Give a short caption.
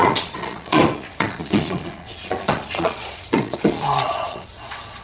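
Metal clunks and knocks from the golf cart's old electric drive motor as it is worked off the rear-end shaft and lowered to the floor.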